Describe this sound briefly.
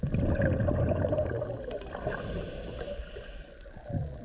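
Scuba diver breathing through a regulator underwater.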